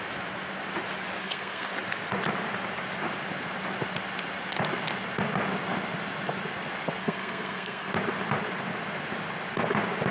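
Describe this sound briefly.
Fireworks display heard from afar: aerial shells bursting with about a dozen sharp bangs at irregular intervals, several coming in quick pairs.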